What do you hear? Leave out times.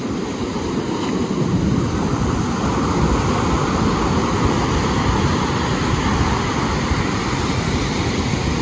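Ocean surf washing ashore, its noise swelling and ebbing as the waves come in, with wind buffeting the microphone.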